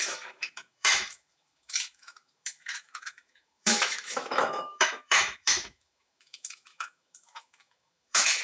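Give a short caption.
Eggs cracked one-handed against the rim of a stainless steel mixing bowl.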